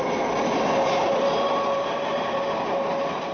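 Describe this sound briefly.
MARTA rapid-transit subway train pulling out of an underground station: the traction motor whine rises in pitch as it speeds up, over a steady rail rumble.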